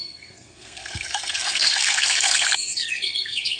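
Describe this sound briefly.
Farmyard ambience.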